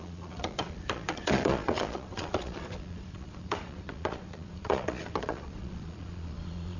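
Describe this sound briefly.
Irregular clicks, taps and short rattles of a screwdriver and wiring being handled in a scooter's plastic battery compartment.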